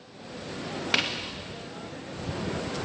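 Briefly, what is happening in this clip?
A wooden walking cane swung and struck in a cane form.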